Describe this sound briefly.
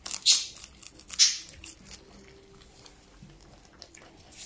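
German Giant rabbits biting and chewing crisp leafy greens: irregular short crunches and tearing, with two longer stretches of rustling.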